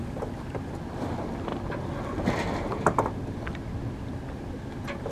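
Wind buffeting the microphone and water washing along a sailboat's hull as a steady rush, with a few short knocks and creaks about halfway through.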